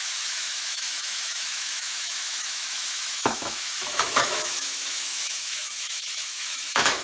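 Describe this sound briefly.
Sliced pheasant back mushrooms sizzling loudly in a stainless steel sauté pan over a gas burner.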